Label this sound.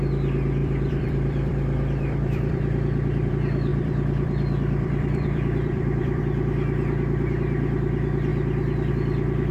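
tractor engine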